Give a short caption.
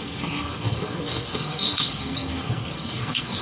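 Eating sounds: scattered sharp lip smacks and chewing clicks while eating with the hands.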